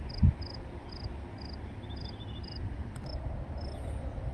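Insect chirping in a steady high rhythm, about two short chirps a second, over a low background rumble. A single thump about half a second in.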